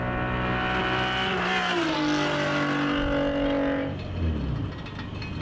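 Mitsubishi FTO engine running loud at steady revs. Its pitch drops about two seconds in, then falls again and fades about four and a half seconds in as the car drives past.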